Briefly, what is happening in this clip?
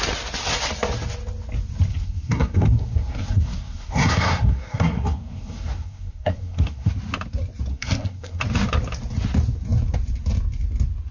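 Adjustable wrench and channel-lock pliers clicking and scraping on brass fittings as a ball valve is tightened onto a water heater's drain port, with a few short hissy breaths from the effort.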